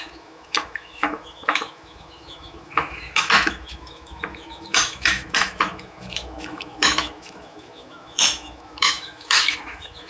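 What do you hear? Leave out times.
Metal spoon clinking and scraping on a ceramic plate and plastic bowls as fish is mashed into rice and scooped out.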